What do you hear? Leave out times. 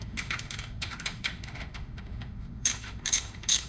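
Hand socket ratchet wrench clicking as a bolt on the minibike is turned.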